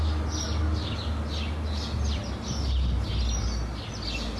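Garden birdsong: small birds giving rapid, repeated high chirps, several a second. A steady low rumble runs underneath.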